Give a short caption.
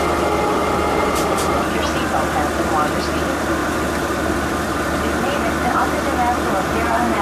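Steady low hum inside a parked airliner's cabin, with indistinct voices in the background.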